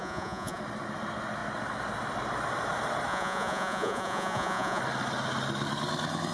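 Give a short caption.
Scania V8 truck engines accelerating past. The engine note climbs again and again through the gears, with short drops in level between pulls.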